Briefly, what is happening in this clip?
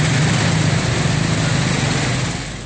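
Street traffic in floodwater: a car's engine and the rush and splash of water, with voices in the background.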